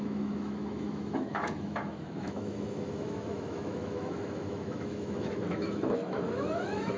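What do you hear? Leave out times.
Sany SR150C hydraulic rotary drilling rig running under load as its kelly bar drives a steel casing down into the mud.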